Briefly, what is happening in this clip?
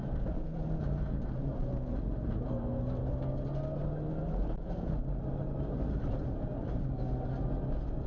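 Mitsubishi Lancer Evolution IX rally car's turbocharged four-cylinder engine heard from inside the cabin under hard acceleration: the revs climb again and again and drop back at each gear change.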